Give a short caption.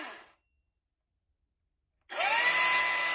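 Echo DCS-2500T battery top-handle chainsaw running free, not cutting, in three short trigger bursts.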